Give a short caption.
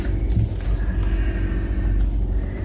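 A few faint, light clicks and taps of tarot cards being picked up and handled on a table, over a low steady room hum.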